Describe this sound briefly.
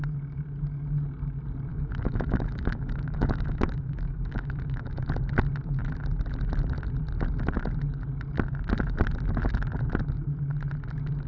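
Bicycle riding along a rough dirt forest track: a steady rumble of tyres on packed dirt and gravel, with frequent rattles and knocks as the bike jolts over bumps.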